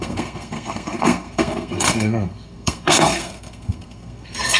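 Cutlery and dishes clinking and clattering on a kitchen counter: a handful of sharp clinks, the loudest about three seconds in, and a short scrape near the end.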